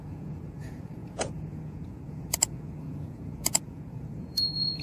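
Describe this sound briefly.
Small, sharp clicks of metal contact parts being handled and fitted into a magnetic contactor's plastic housing: a single click.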